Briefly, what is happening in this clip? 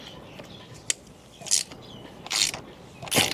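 A hand wrench turning a bolt on a motorcycle's radiator side panel, with metal tool clicks.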